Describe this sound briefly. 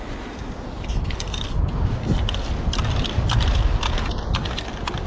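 Aerosol spray-paint can hissing as it lays lines of paint on a concrete wall. Many short crunching clicks and a low rumble run underneath.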